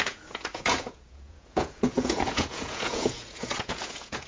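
Plastic packaging bags crinkling and rustling as they are handled and lifted out of a cardboard box, with irregular sharp taps and clicks, the loudest about one and two seconds in.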